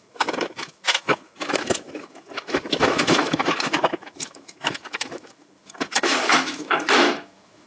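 ATX power supply and its cable bundle being pulled out of a steel PC tower case: irregular clicks, knocks and rustling of wires and plastic connectors against sheet metal, with louder clatter about six to seven seconds in.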